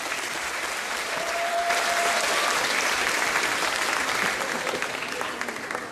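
Audience applauding, building up over the first two seconds and easing off near the end.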